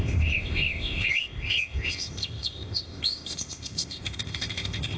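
Male green leafbird (cucak ijo) singing a varied run of sharp chips and quick whistled notes. Near the end it breaks into a fast, high rattling trill.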